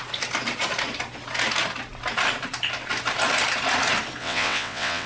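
Plastic snack bag crinkling and rustling in someone's hands, in irregular bursts, over a faint steady hum.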